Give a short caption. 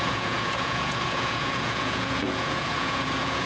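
Steady workshop machinery hum and hiss.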